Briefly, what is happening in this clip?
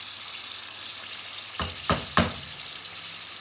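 Raw chicken pieces, spice paste and whole spices sizzling in oil in a nonstick pot, the sizzle growing steadily louder as the pot heats, while a wooden spatula stirs.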